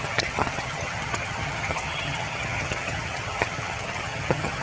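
Steady rain falling on tree leaves, with scattered sharper hits of single drops.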